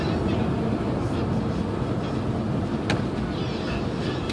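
Steady road noise inside a moving car's cabin, a low rumble of tyres and engine, with a light click about three seconds in.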